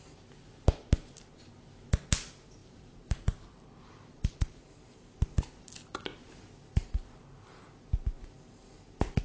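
Finger snaps close to the microphone, mostly in quick pairs about once a second, with brief swishes of the hand moving between them. These are the snaps of a hearing check in a cranial nerve exam.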